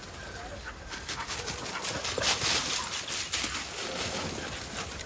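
A dog panting close by, with scuffling and rustling, loudest from about one to three and a half seconds in.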